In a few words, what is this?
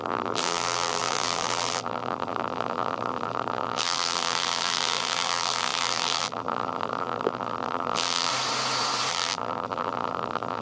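water spray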